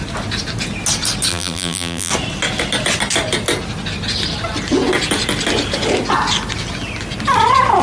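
A litter of Pomeranian puppies yipping and whining: a quick run of short high yips in the middle, then a few thin, drawn-out cries that bend downward near the end.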